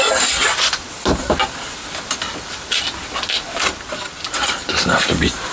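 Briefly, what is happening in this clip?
Scratching strokes of a pen drawn along a steel rule on a plastic sheet, with clicks and clinks of the steel rule being handled and set down on the workpiece.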